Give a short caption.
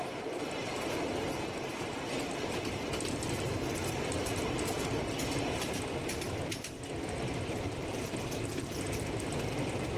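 785 mm narrow-gauge train running steadily along the track: a continuous rumble of wheels on rails, with a few brief clicks.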